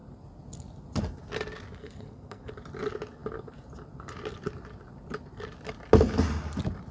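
Drink sipped through a straw from a plastic takeaway cup, with the cup handled close to the microphone: irregular small clicks and rustles, and a louder knock about six seconds in.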